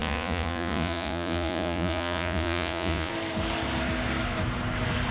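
Porsche sports cars running at speed on a racetrack. The engine notes fall slowly in pitch as a car passes and draws away, over a steady rushing noise.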